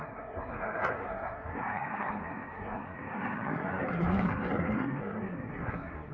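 Fighter jet flying past. A broad engine roar builds to its loudest a little past halfway, then fades.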